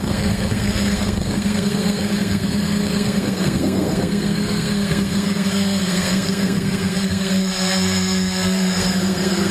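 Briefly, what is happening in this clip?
FPV quadcopter's electric motors and propellers running with a steady buzzing hum, heard from the camera on board the quad. Several louder rushes of noise come and go, wind gusts buffeting the microphone.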